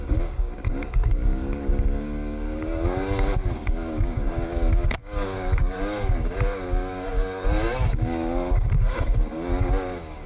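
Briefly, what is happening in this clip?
GasGas dirt bike engine revving up and falling back again and again as the rider works the throttle through a rough trail. A few sharp knocks are heard along the way.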